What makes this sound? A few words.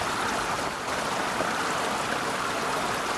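fountain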